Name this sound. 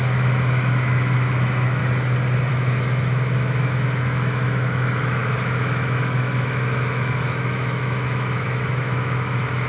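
combine harvester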